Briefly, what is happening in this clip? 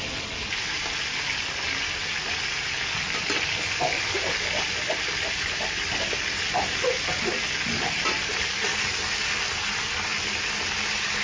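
Whole fish frying in hot oil in a wok over a charcoal stove: a steady sizzle.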